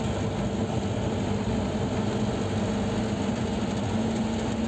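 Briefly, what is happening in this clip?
Car engine and tyre noise heard inside the cabin while cruising on a highway: a steady drone.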